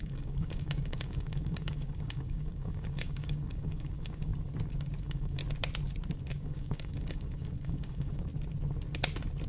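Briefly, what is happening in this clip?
Large open fire burning: frequent irregular crackles and sharp pops over a steady low rumble, with a few louder pops scattered through.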